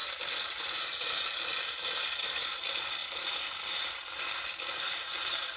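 Manual chain hoist being hand-pulled: a continuous rattle of chain running through the block, with ratchet clicking, as a pipe is winched up out of a borewell casing. It cuts off just before the end.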